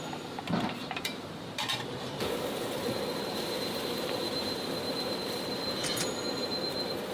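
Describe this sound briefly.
Restaurant kitchen clatter: a handful of sharp, ringing metallic clinks.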